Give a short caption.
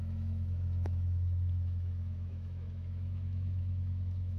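Lamborghini Huracán race car's V10 engine idling with a steady low drone as the car rolls slowly away, growing a little fainter.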